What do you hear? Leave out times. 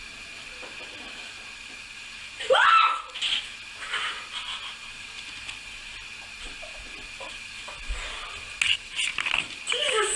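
Steady room hiss with a few light knocks.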